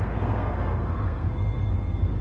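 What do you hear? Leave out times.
Low, steady rumble of a car driving, heard inside the cabin.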